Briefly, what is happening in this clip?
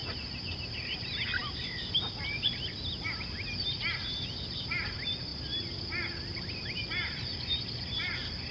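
Wild birds chirping and calling in many short, quick notes, over a steady high-pitched insect drone.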